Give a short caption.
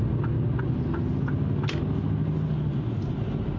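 Heavy truck's diesel engine running as it pulls away, heard from inside the cab.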